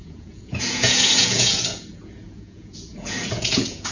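Water running from a tap for about a second to wet a paper towel, then a shorter, quieter run of water near the end.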